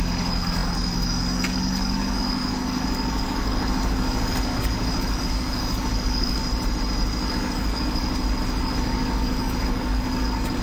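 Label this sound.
jeep engine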